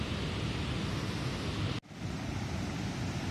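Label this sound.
water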